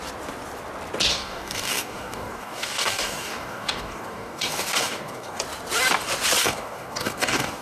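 Telescoping aluminium ladder being pulled open section by section, its sections latching with sharp metallic clicks and clacks at irregular intervals, a dozen or so in all.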